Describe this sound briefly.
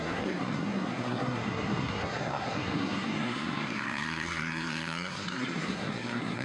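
Several motocross bikes' engines revving hard as riders accelerate through the track, their pitches rising and falling and overlapping.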